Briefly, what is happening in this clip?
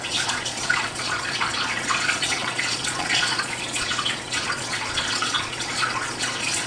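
Water trickling and splashing steadily into an aquarium, a continuous patter of small drips and splashes, with a steady low hum underneath.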